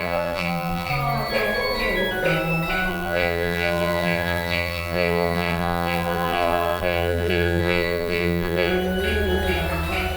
馬崗漁村, New Taipei City - Funeral sounds
Funeral sounds, Small fishing village, Traffic Sound, Very hot weather
Sony PCM D50+ Soundman OKM II
New Taipei City, Taiwan